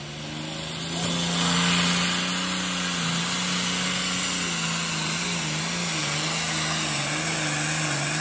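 Diesel engine of a pulling tractor at full throttle, dragging a weight-transfer sled down the track. The drone swells sharply about half a second in, then holds steady under load with a slightly wavering pitch.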